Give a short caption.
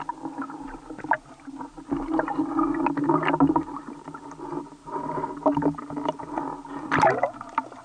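Sea water sloshing and splashing around a waterproof action camera at the surface, with knocks from handling the speargun and the catch.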